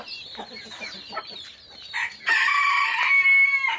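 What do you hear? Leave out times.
Backyard chickens clucking and chirping steadily.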